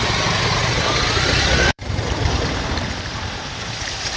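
Cascading mountain stream giving a steady rushing noise, which cuts off abruptly about two seconds in. Then comes a quieter engine hum from motorcycles approaching on the road, growing louder near the end.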